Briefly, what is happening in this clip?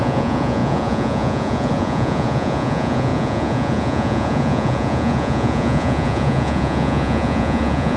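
Steady drone of a jet airliner in flight, heard from inside the cabin: turbofan engine hum under an even rush of air.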